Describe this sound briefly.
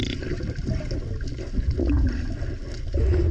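Water moving around a camera held underwater: a low, uneven rumble with scattered knocks and gurgles.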